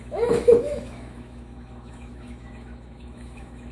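Aquarium water trickling steadily over a low, even hum, with one brief, loud pitched sound about half a second in.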